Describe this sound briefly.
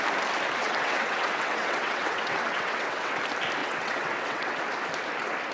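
Audience applauding, many hands clapping together.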